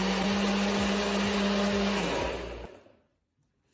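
A NutriBullet personal blender's motor runs on high, blending a smoothie. About two and a half seconds in it cuts out and spins down.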